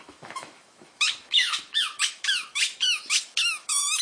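Squeaky dog toy squeaked over and over as a dog chews it, about a dozen sharp high squeaks at roughly four a second, starting about a second in, the last one longer and wavering.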